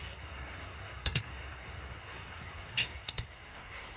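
A few faint computer mouse clicks over near-silent room tone: a quick pair about a second in, then three more around three seconds in.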